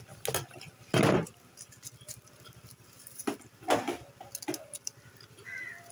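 Flower crabs being cleaned by hand on a chopping board: scattered clicks and cracks of crab shell breaking, with a knife knocking on the board. The loudest knock comes about a second in, and a few softer cracks follow near the middle.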